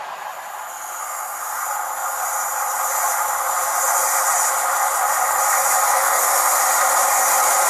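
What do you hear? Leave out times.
Two Class 50 diesel locomotives running through a station, their English Electric engines giving a steady drone of several tones under wheel and rail noise.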